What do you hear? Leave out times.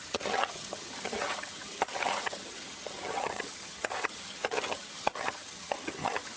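Pork chops sizzling on a Blackstone griddle's hot steel top with a steady hiss, while a metal spatula scrapes diced squash and zucchini off a tray, giving irregular scrapes and clicks as the pieces drop onto the griddle.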